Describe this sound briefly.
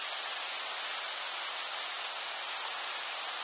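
Pagsanjan Falls pouring into its plunge pool: a steady, even hiss of falling water with little bass.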